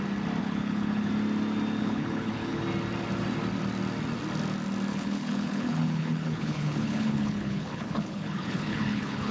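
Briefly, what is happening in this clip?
BMW E46 325ti Compact's 2.5-litre straight-six heard from inside the cabin while it is driven hard. The engine note climbs and drops back several times as it revs through the gears and lifts for corners, over a steady hiss of road noise.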